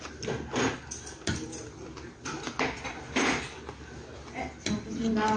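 Spoons and chopsticks clinking and knocking against ceramic bowls and earthenware soup pots: a handful of separate clinks, the loudest about three seconds in. A short steady hum follows near the end.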